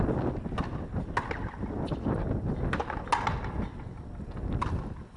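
Frontenis rally: sharp knocks of the rubber ball struck by rackets and smacking the fronton wall, about one every second or two, over a low wind rumble on the microphone.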